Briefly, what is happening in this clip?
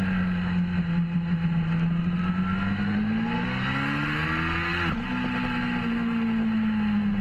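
Suzuki GSX-R600 K4 inline-four sportbike engine with a Werx aftermarket exhaust, heard from on board at track speed. The engine note climbs under acceleration and sinks when the throttle is rolled off, and it drops sharply a few times at gear changes.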